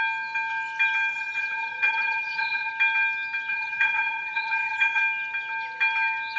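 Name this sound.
crossing bell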